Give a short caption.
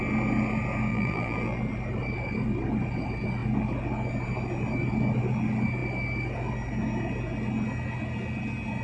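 Helicopter in flight heard from inside the cabin: a steady high turbine whine over a continuous rotor and engine rumble.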